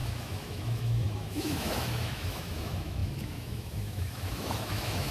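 Small waves lapping and washing onto a pebble beach, with two louder washes, about one and a half seconds in and again near the end, over a steady low rumble.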